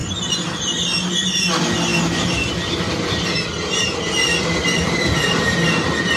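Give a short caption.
Freight train tank cars rolling past at close range: a steady rumble of wheels on rail, with high-pitched, wavering wheel squeal throughout.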